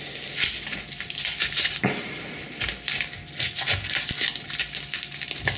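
Hand picking and pulling cured expanding polyurethane foam and blue painter's tape off a statue base: irregular crinkling, tearing crackles.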